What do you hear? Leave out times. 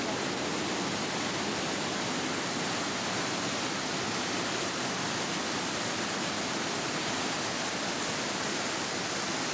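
A waterfall rushing steadily: an even, unbroken hiss of falling water.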